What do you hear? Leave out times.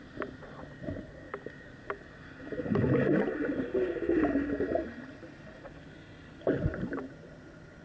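Muffled underwater sound heard through a waterproof camera housing: scattered clicks and knocks.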